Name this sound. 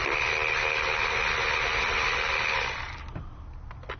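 cordless ratchet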